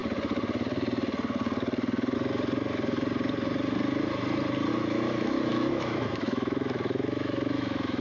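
Adventure motorcycle engine running at low revs, with small changes in pitch as the throttle is worked.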